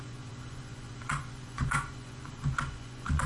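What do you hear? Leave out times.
Computer keyboard arrow keys pressed one at a time.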